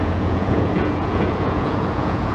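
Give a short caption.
High-reach demolition excavator at work: its diesel engine runs steadily under irregular clattering and crunching as concrete and debris are broken and fall.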